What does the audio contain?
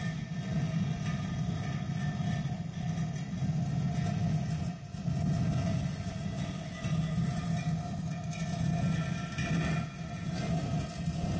Heavy stone door opens 2
Push aside the heavy stone slab to discover the treasure room beyond. Or slide aside the lid on a heavy sarcophagus. Whatever it is, a heavy stone door slowly slides open.